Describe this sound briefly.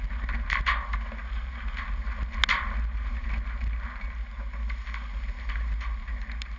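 Off-road 4x4 driving a rough dirt track, heard from inside the cab: a steady low rumble of engine and tyres.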